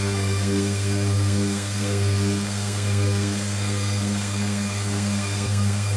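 Festool random orbital sander with a dust-extraction hose running steadily against a wooden cabinet top, stripping old varnish: a loud, even machine hum.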